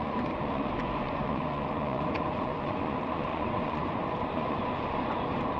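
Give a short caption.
Steady engine and road noise inside a moving vehicle, tyres running on a wet road.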